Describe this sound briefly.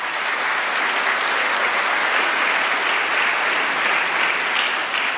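Audience applauding.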